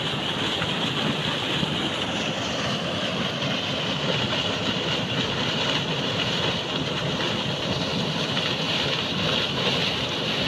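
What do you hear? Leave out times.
Heavy jet of water gushing from a water pump's outlet pipe and splashing into a pond, with the pump's engine running steadily underneath.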